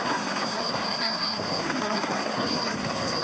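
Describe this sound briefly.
Loud steady rumble and clatter of machinery with a thin high whine.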